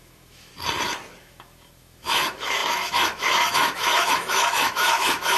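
Hand file scraping across a forged metal cabinet handle clamped in a vise, cutting a decorative line. One stroke comes about half a second in, then quick, short, repeated strokes from about two seconds in.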